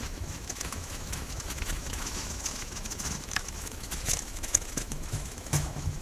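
Wolves' paws crunching and shuffling in snow right beside a trail camera, a scatter of irregular soft crunches and scuffs over the camera microphone's steady high hiss.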